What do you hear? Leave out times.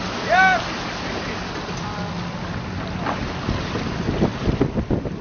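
A boat's engine runs under a steady rush of wind and water.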